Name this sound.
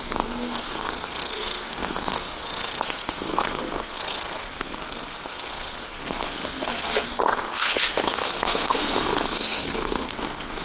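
cat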